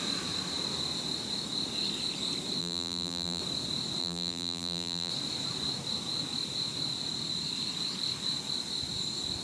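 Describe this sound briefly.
An insect trilling without a break at one steady high pitch, in a fast pulsing rhythm, over a low rumble of wind with a couple of brief low thumps.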